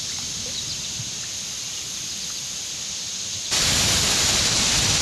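Steady outdoor background noise with a low rumble; about three and a half seconds in it switches abruptly to a louder, even hiss.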